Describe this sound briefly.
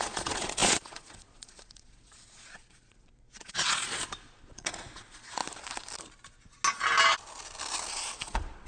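Kraft-paper and plastic wrapping being torn open and crumpled by hand, in irregular rustling rips.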